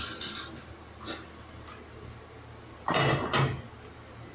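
Kitchen dishes and utensils clattering, with two loud sharp knocks about half a second apart around three seconds in.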